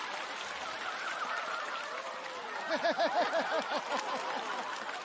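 Studio audience laughing, with one person's rhythmic 'ha-ha-ha' laugh rising above it about two and a half seconds in.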